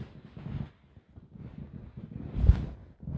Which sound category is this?
Sound effects > Objects / House appliances